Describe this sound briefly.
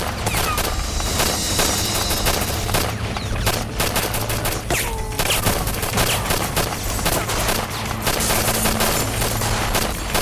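Sustained automatic rifle fire: many guns firing in rapid, overlapping bursts without pause, with a couple of short falling whines among the shots.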